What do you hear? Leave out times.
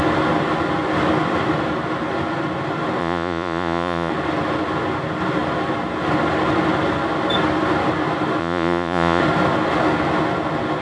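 Laboratory fume hood's exhaust blower running with a steady rushing hum.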